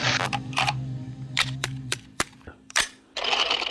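A series of about seven sharp cracks, irregularly spaced, over a steady low hum that stops about two seconds in.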